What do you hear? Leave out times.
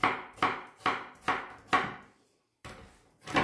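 Kitchen knife chopping potatoes into small cubes on a wooden cutting board.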